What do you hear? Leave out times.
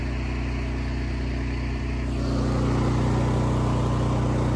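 The gas engine of a direct-drive pressure washer running steadily.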